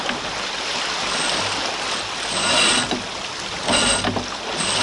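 Jeanneau Sun Fast 3200 sailing yacht under way: a steady rush of water along the hull and wind, with a sheet being hauled in on a winch and blocks. There are two louder spells of winch and line noise in the middle.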